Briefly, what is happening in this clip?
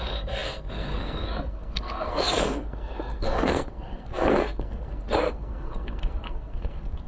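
Close-miked eating of noodles: a run of short, loud slurps as strands are drawn into the mouth.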